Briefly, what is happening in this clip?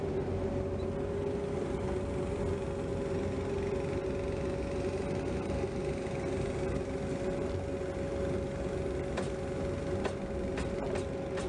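Bobcat 337 mini excavator's diesel engine running steadily under working load, heard from the operator's seat, with a steady whine over the rumble as the boom and bucket move dirt.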